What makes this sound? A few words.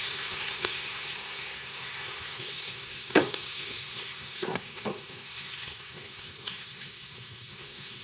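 sizzling pan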